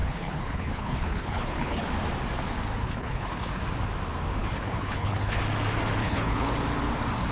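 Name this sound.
car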